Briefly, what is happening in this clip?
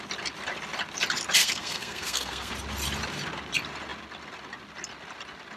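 Light rain on a car, heard from inside the cabin as faint, scattered ticks of drops.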